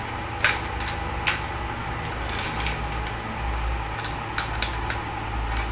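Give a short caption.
Small metal clicks and ticks as multi-tool pliers grip and turn the nuts of antenna connectors on a plastic router panel.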